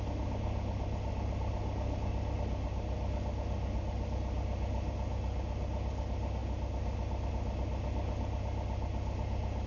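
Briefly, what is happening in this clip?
Tecnam P2010 light aircraft's piston engine running at low taxi power, a steady, even drone heard inside the cockpit.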